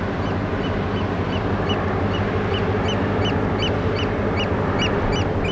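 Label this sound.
ship engine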